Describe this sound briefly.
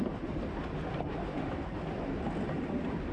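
Narrow-gauge steam train running along the line, a continuous rumble and clatter of wheels and running gear heard close to the locomotive.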